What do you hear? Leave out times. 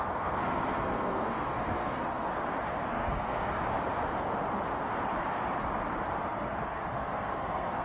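Motorway traffic.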